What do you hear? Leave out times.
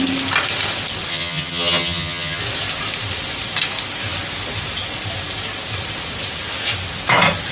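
Oil sizzling around a breaded chicken piece in a karahi as it is turned and lifted out with metal tongs, with light clicks of the tongs against the pan.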